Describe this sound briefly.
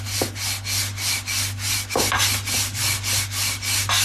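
Wooden rolling pin rolling pita dough out on a stone countertop.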